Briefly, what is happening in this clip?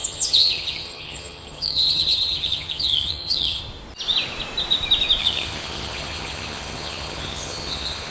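Birdsong.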